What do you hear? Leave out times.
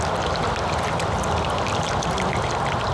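Steady trickle of running water, with many small irregular drips and clicks over it.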